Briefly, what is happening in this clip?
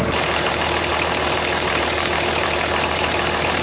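BMW Marine D190 diesel engine (VM-built) running on a test stand after a rebuild.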